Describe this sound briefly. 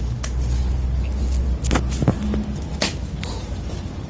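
Bypass pruning shears snipping through lemon fruit stalks.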